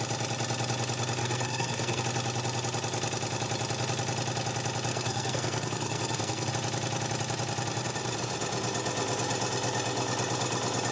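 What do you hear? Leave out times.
Markie 1:10 scale live-steam plough engine model running steadily, its cylinder and motion giving a fast, even mechanical beat with clatter.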